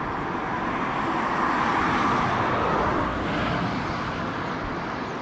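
Road traffic noise: a steady rush that swells as a vehicle passes, loudest about two to three seconds in, then eases off.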